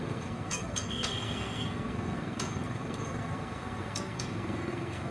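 Steel utensils clinking against metal woks: a handful of sharp, scattered clinks, one around a second in ringing briefly. They sit over a steady low background noise.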